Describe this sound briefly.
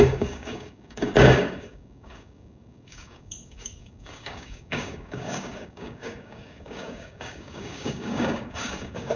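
A utility knife scoring and slitting packing tape on a cardboard box.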